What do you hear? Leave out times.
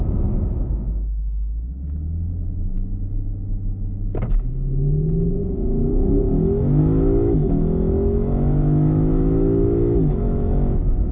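A sports car's engine making two full-throttle runs from a standstill. Each run opens with a sharp crack.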